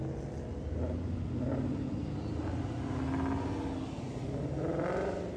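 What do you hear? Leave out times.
Mustang engines driving past one after another with a steady low exhaust rumble. Several cars accelerate hard.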